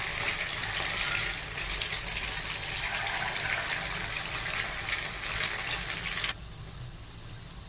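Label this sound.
deep frying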